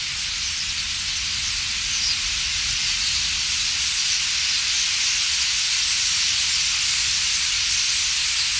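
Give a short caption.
A huge flock of common starlings massing at its reedbed roost: a dense, even hissing din over a low wind rumble.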